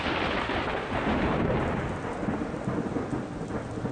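A thunderclap over heavy rain. It is loudest at the start, then rumbles off over the next couple of seconds while the rain hisses on.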